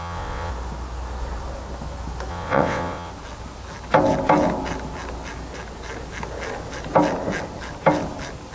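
Wrench and socket clinking against the steel bolts and cast valve block of an Ursus C-330's hydraulic lift control valve: five sharp, ringing metal clinks, two of them in quick pairs, over a faint background.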